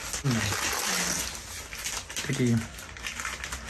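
Gift wrapping paper crinkling and rustling as it is pulled open by hand, with the densest crackling about a second in and lighter rustles after. A short spoken "yes" comes over it.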